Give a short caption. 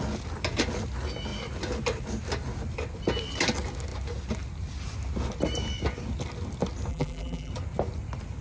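Scattered clicks and knocks of a wooden beehive being worked apart.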